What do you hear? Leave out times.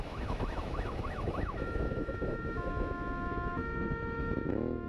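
Motorcycle engine accelerating hard up through the gears, its pitch climbing again and again with each shift, over steady wind rush.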